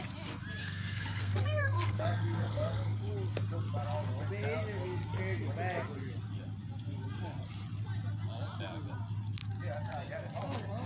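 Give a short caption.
People talking and laughing around a pair of harnessed ponies, with hooves clopping on gravel.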